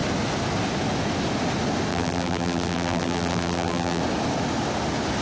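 Ocean surf breaking close by and washing up the sand, a loud steady roar.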